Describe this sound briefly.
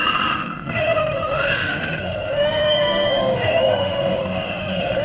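A continuous, growling soundtrack effect.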